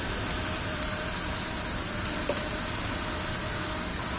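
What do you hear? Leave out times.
Steady running of a small robot boat's electric-motor-driven paddle rollers churning the water.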